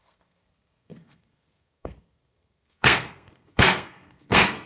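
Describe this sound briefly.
Hammer tapping a splined pin into a 200-4R automatic transmission's front pump: a few light knocks.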